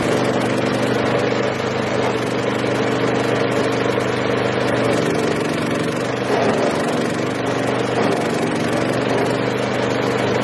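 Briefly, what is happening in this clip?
Stump grinder's small petrol engine running steadily at speed, driving the 14-inch cutting wheel.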